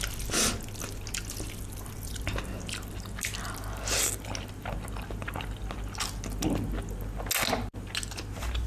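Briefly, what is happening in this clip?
Close-miked eating: a person chewing and biting, with irregular wet mouth clicks and smacks.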